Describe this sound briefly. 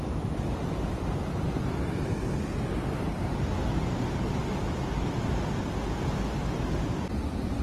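Steady rushing of whitewater from a waterfall on the Kaituna River.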